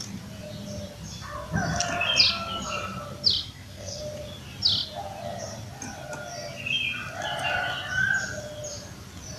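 Canaries in a breeding cage chirping faintly among young birds about two weeks old: scattered short high chirps, with three sharp downward-sweeping calls about a second apart.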